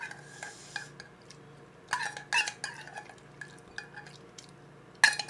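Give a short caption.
Metal spoon scraping and clinking rapidly around the inside of a small tin can of spicy tuna, the can ringing with each stroke.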